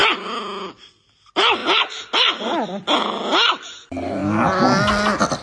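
Chihuahuas growling and grumbling: first a string of about six short, sharp yapping growls with rising-and-falling pitch, then, from about three and a half seconds in, a steadier continuous growl.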